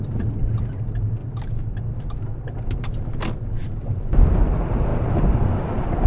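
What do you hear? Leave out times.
A car running, heard from inside: a steady low engine and road hum with a few sharp clicks and knocks.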